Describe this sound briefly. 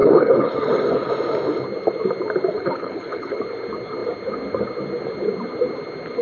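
Scuba diver breathing through a regulator underwater.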